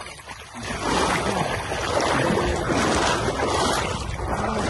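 Water splashing and sloshing in uneven surges, about once a second, as a dog wades and paddles through a shallow creek.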